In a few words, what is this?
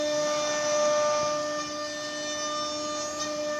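CNC router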